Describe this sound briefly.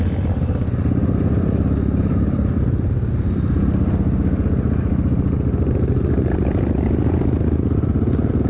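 Quad ATV engine running while riding, mixed with the engines of small dirt bikes just ahead.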